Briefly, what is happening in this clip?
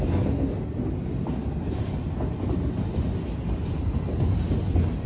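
Freight cars of a CSX mixed freight train rolling past, their wheels clattering steadily over the rail joints.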